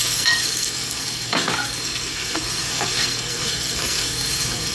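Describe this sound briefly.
Sausage links sizzling in a frying pan, a steady hiss.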